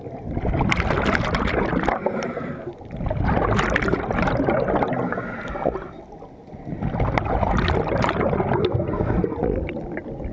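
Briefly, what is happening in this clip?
Scuba regulator breathing heard underwater.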